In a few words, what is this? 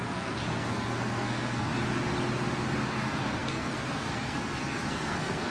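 city ambience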